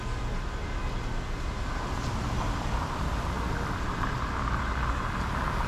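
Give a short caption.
City street ambience: a steady low rumble of road traffic.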